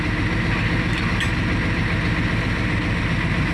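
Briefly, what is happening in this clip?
Engine of a crane truck idling steadily.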